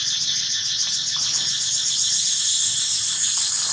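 Steady high-pitched chorus of insects trilling in woodland, a constant rapidly pulsing drone.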